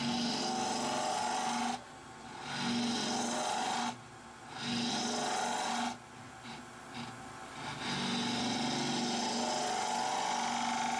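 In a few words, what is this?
wood lathe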